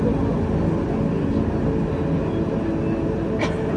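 Penang Hill funicular railway car running at the station: a steady mechanical hum, with one sharp click near the end.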